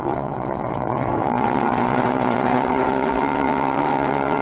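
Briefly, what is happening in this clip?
Toyota Celica race car's 5S-FE four-cylinder engine, heard from inside the stripped cabin, running hard under racing load.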